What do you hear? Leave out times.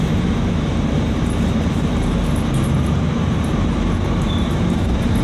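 City bus in service.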